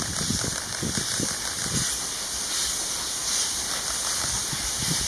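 C11 tank steam locomotive working toward the listener under steam, its exhaust beats chuffing unevenly over a steady hiss.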